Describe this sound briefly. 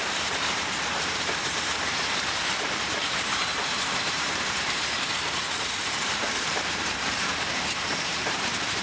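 A long train of open-top coal wagons rolling past at close range: the steady noise of wagon wheels running over the rails, unbroken throughout.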